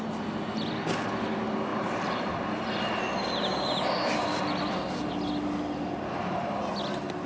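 A steady engine drone with a slowly shifting pitch, and one sharp click about a second in.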